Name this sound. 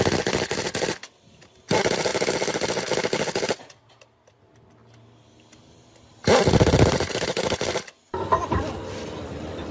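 impact wrench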